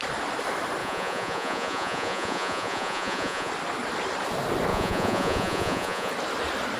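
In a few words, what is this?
river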